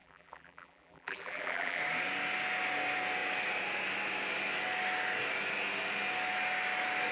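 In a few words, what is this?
vacuum cleaner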